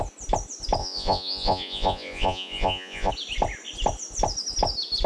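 Birds chirping in short, high, falling calls, over a quick, even run of sharp clicks at about four a second.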